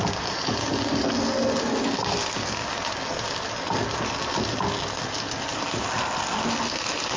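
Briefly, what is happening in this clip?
Fish cutlets sizzling in hot oil in a frying pan, with a metal fork scraping and knocking against the pan as they are turned.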